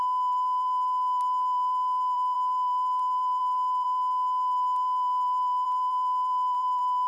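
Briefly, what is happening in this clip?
Line-up reference tone recorded with SMPTE colour bars at the head of a broadcast videotape: one steady, unbroken beep at a single pitch.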